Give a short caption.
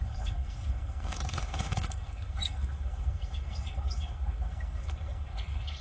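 Small songbirds, among them a brown-eared bulbul, bathing in a shallow tub of spring water. There are short bursts of splashing and wing fluttering.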